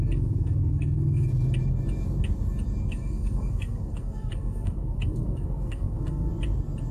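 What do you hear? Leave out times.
Steady low rumble of a car idling and creeping in slow street traffic, heard from inside the cabin, with a faint regular ticking.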